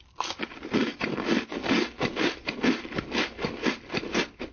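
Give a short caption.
Chewing a mouthful of chocolate: a few separate mouth clicks.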